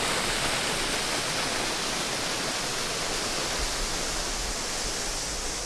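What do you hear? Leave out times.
Steady rush of a tall waterfall falling into a gorge, with a gusty low rumble of wind on the microphone.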